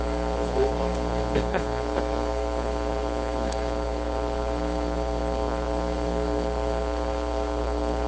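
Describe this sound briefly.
Steady electrical mains hum with a buzzy stack of overtones.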